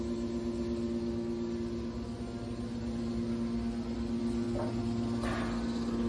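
Hydraulic baler's power unit running, its electric motors and hydraulic pump giving a steady hum with a constant whine. Two short knocks sound a little past the middle.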